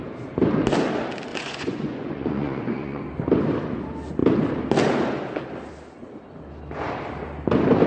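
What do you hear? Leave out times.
Large aerial fireworks exploding over a city at a distance.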